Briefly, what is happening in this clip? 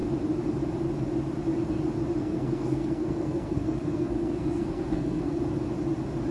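Steady cabin noise inside a Boeing 757-200 on its descent into landing: an even rush of airflow with a low engine drone.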